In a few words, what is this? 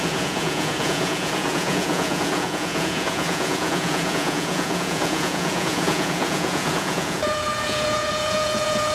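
steam whistle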